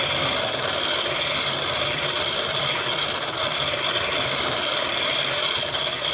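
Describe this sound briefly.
Electric hand blender whipping egg white and sugar into meringue in a tall beaker: a steady motor whir.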